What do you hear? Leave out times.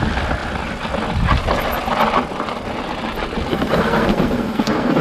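Fezzari La Sal Peak mountain bike rolling down rocky dirt singletrack: tyres crunching over gravel and stones, with frequent rattles and knocks from the bike over the bumps.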